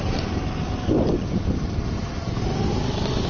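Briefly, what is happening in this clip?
Wind buffeting the microphone on a moving Honda two-wheeler, over the low rumble of its engine and road noise.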